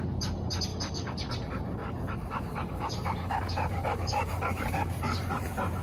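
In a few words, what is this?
dog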